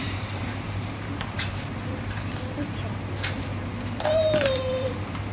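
Small handling noises at a table: a few short clicks and rustles of food packaging as toppings are torn and placed on pizza, over a steady low hum. A brief child's voice sound, a single sliding 'mm', comes about four seconds in.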